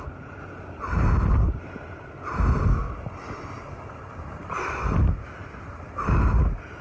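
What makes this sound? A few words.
breathing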